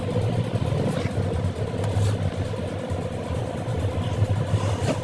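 A low, steady hum with a few faint soft rustles or knocks.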